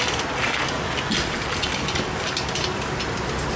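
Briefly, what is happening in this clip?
City bicycle being turned around and ridden off: irregular clicks and rattles from the chain, freewheel and frame, over a steady hiss of tyres and air.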